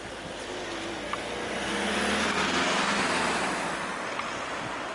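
A car driving past close by, its tyre and engine noise swelling to a peak about three seconds in and then fading, the pitch dropping as it goes by.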